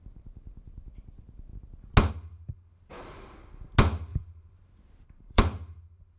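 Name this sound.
pistol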